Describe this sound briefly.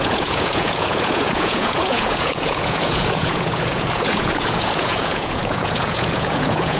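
Fast-flowing river current rushing steadily over riffles.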